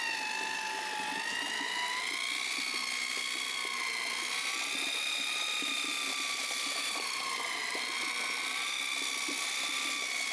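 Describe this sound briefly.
Corded electric drill with a paddle mixer stirring cement slurry in a plastic bucket, its motor whine rising and falling in pitch as the load on the paddle changes.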